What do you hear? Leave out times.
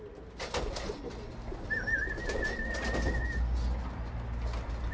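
Racing pigeons cooing at the loft over a steady low rumble.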